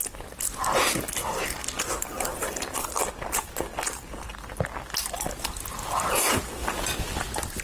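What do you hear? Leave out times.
Close-miked chewing and biting of sticky rice dumplings (zongzi), with scattered sharp clicks of chopsticks against a ceramic bowl.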